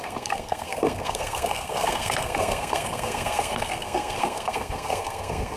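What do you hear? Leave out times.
Canoe paddles dipping and pulling through the water, with irregular splashes and water washing along the hull.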